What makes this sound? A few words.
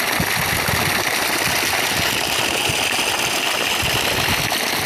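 water gush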